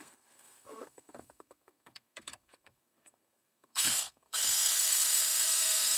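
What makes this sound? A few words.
power screwdriver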